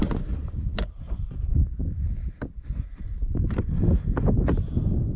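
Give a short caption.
Footsteps walking over brushy ground with rustling of clothing and carried gear.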